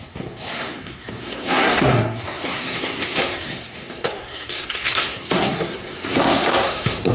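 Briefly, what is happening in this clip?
Cardboard box being handled and opened: knocks, scrapes and rustling of cardboard and paper packing.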